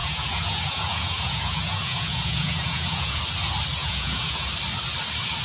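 Steady outdoor background: an even high-pitched hiss over a low rumble, with no distinct events.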